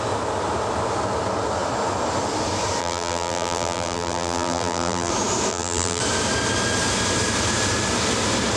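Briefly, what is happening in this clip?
Loud jet noise from a Boeing 737-800's CFM56-7B turbofan engines at takeoff power.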